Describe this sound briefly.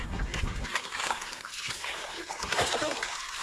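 Water trickling and splashing, with many small drips and plashes.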